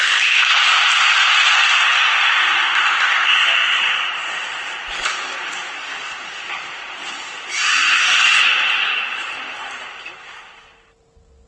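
Audience applause after a figure-skating programme. It swells just after the start, eases off, rises in a second wave about seven and a half seconds in, and dies away near the end.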